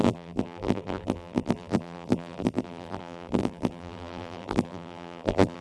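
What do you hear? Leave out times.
Wide starmine fireworks display.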